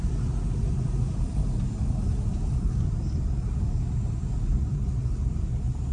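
Steady low rumble of a car driving slowly, heard from inside the cabin.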